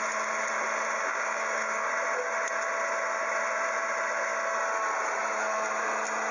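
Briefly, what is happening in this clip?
Bosch 450 W electric hand blender running steadily, its blade churning food in a tall beaker covered with a tea towel.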